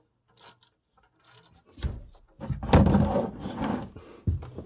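Socket ratchet wrench clicking as it turns the oil drain plug in the oil pan: a few separate clicks, then a fast run of ratcheting, and a sharp knock near the end.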